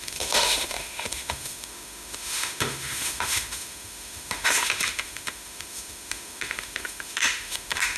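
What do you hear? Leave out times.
An LG G4's battery being dropped into the phone and its leather back cover pressed and snapped on by hand: a scattering of sharp plastic clicks and snaps with light scraping between them.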